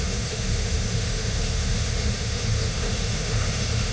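Kitchen faucet pouring a thin stream of water onto a dried resurrection plant in a copper mug, filling the mug: a steady, even splashing hiss.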